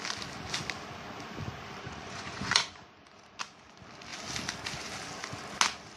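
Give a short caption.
Plastic courier bag and bubble wrap crinkling and rustling as they are handled and torn open, with many sharp crackles.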